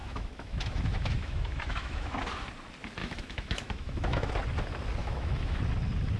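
Wind buffeting the microphone of a camera mounted on an enduro mountain bike, a heavy uneven rumble, with many rattles and knocks from the bike riding over a rough, broken paved path.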